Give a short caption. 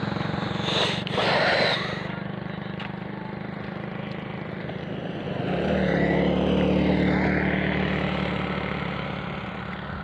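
Small engine running steadily close by.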